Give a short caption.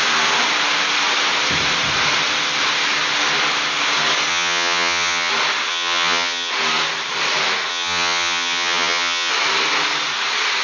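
Electric chipping hammer with a chisel bit breaking into a concrete wall, cutting a chase for copper tubing: a loud, continuous hammering rattle with a motor hum underneath.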